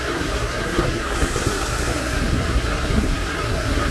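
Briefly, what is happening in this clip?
Amtrak Saluki passenger train's bi-level cars rolling past: a steady low rumble of wheels on rail with a faint steady hum.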